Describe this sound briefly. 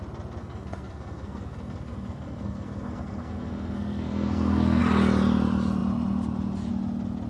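A vehicle engine runs steadily along a road.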